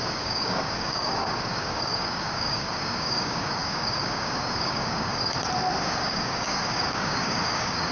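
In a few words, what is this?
cricket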